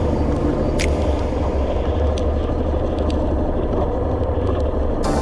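Small outrigger fishing boat's engine running steadily, with a burst of higher tones coming in near the end.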